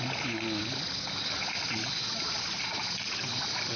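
Water and mud sloshing as a water buffalo drags a wooden plough through a flooded rice paddy.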